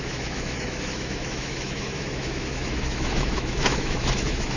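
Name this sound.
car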